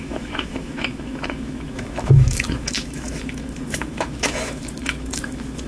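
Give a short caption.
Close-miked chewing and biting of chicken drumstick: irregular wet mouth clicks and smacks scattered throughout, a few of them louder.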